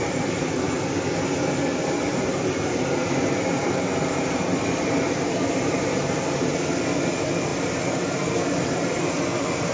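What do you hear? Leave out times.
Gas blowtorch roaring steadily while singeing the hair off a dog carcass.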